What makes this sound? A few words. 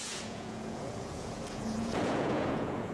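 bang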